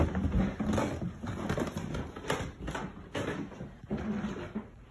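Footsteps climbing wooden stairs and then walking along a hallway floor: irregular thuds about every half second, growing quieter near the end.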